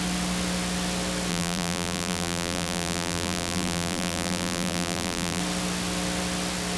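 Steady hiss with a constant low electrical hum and nothing else: the empty sound track of a silent home-movie film transfer.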